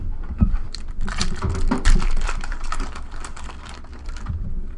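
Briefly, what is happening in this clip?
Trading cards being flipped and slid through by hand, a quick run of light clicks and scrapes as a pack is sorted.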